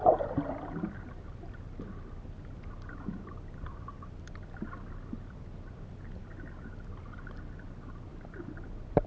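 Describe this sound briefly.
Muffled underwater ambience, low and steady.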